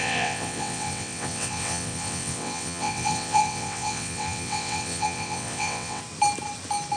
Platak, V. Pribenis, sheep
Sheep on field @ mountain region Platak 1100m above see level;